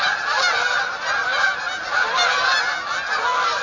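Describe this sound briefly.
A large flock of Canada geese honking continuously, many calls overlapping, as it flies overhead.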